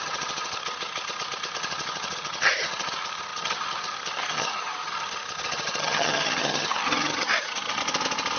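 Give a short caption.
Enduro dirt bike engine running at low revs, carried on the throttle as the bike is ridden slowly up a rocky trail.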